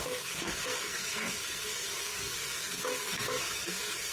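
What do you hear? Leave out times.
Pampered Chef knife slicing raw beef chuck roast, its blade knocking on the cutting board in about seven short, irregular strokes. Under it a faint steady sizzle from onions and green pepper cooking in the pressure cooker.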